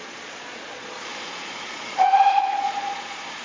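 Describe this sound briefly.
Steam locomotive starting a train, heard from a carriage behind it.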